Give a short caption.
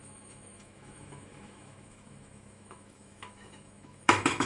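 Spoon stirring shredded cabbage in a cooking pot, with scattered light clinks of the spoon against the pot.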